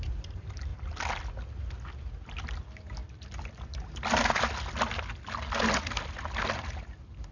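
Water splashing at a pond's surface as a long bamboo fishing pole is cast and its line worked in the water. A short splash comes about a second in, then a louder run of splashes lasting a couple of seconds past the middle.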